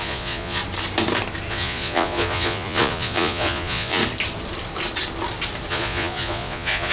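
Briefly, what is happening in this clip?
A plastic rolling pin rolled back and forth under both palms over a sheet of dough on a plastic mini-pastel mould tray, making faint, irregular clicks and crackles as the dough is pressed onto the tray.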